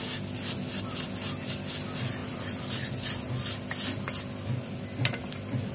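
Paintbrush bristles scrubbing grime off the sprocket and clutch-side housing of a Stihl MS 180 chainsaw, in quick scraping strokes about three a second that stop about four seconds in.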